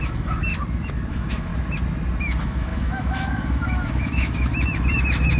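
Small birds chirping: many short, high call notes, coming thicker toward the end, over a low steady rumble.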